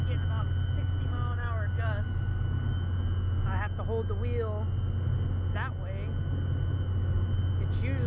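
Inside the cab of a Dodge pickup with a Cummins diesel at driving speed: a steady low engine and road drone under a steady high whistle from the curved LED light bar, which makes the truck sound like a jet. Wavering whistle tones rise and fall over it.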